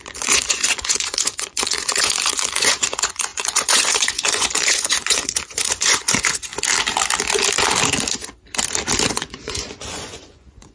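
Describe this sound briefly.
The foil wrapper of a Metal Universe hockey card pack is torn open and crinkled.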